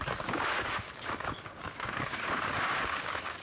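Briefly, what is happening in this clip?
Wind rushing and buffeting against a phone's microphone while riding on the back of a moving two-wheeler, a loud steady rush broken by irregular gusts.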